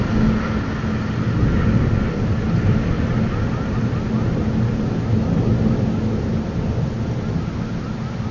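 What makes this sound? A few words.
thunder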